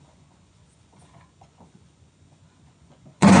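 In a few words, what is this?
overlocker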